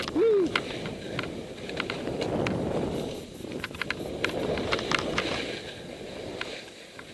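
Skis sliding and scraping through soft, chopped-up snow in successive turns, the noise swelling and easing about every two seconds, with scattered sharp clicks and taps. About half a second in, a brief rising-and-falling tone cuts through, the loudest moment.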